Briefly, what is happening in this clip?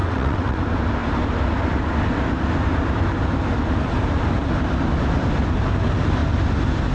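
Norfolk Southern diesel freight locomotives hauling a coal train approach, a steady rumble that grows slowly louder as the train nears.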